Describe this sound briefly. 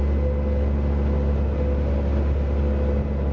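Engine of a motorized outrigger boat running steadily as it cruises over open water.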